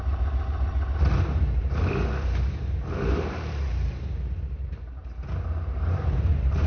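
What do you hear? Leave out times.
2007 Yamaha Road Star Warrior's 1670 cc air-cooled V-twin running through its stock exhaust, freshly brought back to life after years without running.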